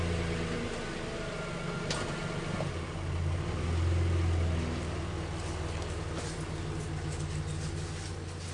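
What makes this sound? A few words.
truck engine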